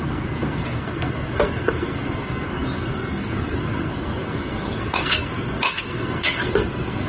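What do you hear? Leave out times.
Metal tongs and a wok ladle clinking against a wok and a ceramic platter as stir-fried noodles are plated.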